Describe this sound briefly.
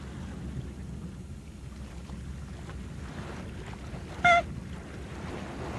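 Soft, steady ambience of wind and sea water.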